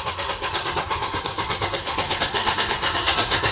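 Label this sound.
steam locomotive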